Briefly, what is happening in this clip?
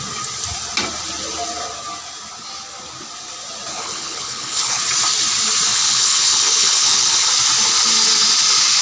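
Metal spatula scraping and clanking against an aluminium wok in irregular strokes as meat and carrots are stir-fried, with a light sizzle underneath.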